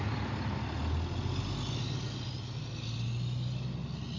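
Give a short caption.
A fire engine running steadily.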